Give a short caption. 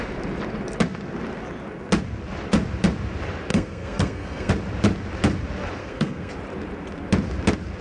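Daytime aerial fireworks.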